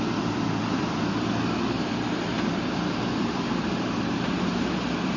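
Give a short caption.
Diesel engine of a JCB 3DX backhoe loader running steadily under load while the backhoe arm digs, a continuous even drone.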